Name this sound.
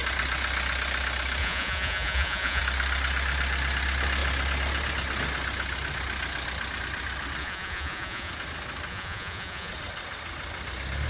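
truck engine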